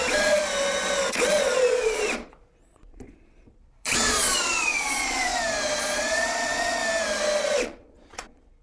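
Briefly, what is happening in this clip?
Ingco 20V brushless cordless drill driving long screws into a wooden beam, one screw after another, with short quiet gaps between.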